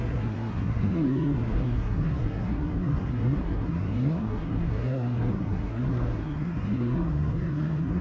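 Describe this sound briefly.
Dirt bike engine revving up and backing off over and over.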